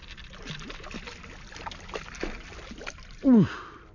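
A hooked fish splashing and thrashing at the water's surface as it is worked toward a landing net, with small splashes and drips throughout. About three and a half seconds in, a short, loud falling vocal exclamation from a person.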